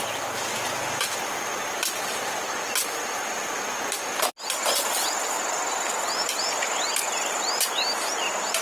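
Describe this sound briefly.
Machete blade chopping sugarcane stalks.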